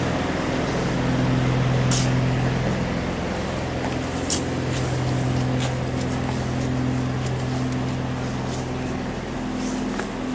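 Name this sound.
truck engine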